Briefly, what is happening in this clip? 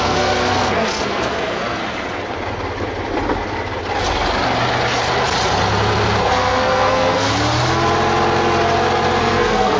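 MAZ-5551 truck's V6 diesel engine revving hard under load in first gear. The loaded truck is stuck in a muddy field with its wheels slipping.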